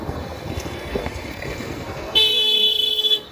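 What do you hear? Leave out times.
Busy street traffic heard from a moving vehicle, with a steady rumble of engines and tyres. Vehicle horns sound over it.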